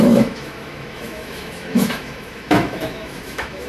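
A couple of short knocks and bumps of things being handled, the sharpest and loudest about three seconds in.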